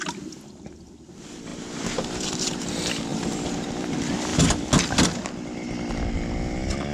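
A small engine running steadily with a slightly wavering pitch, building up about one and a half seconds in, with a few sharp knocks about halfway through.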